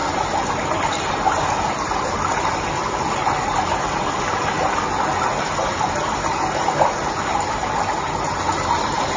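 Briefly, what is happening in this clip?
Running water trickling steadily, an even, unbroken noise.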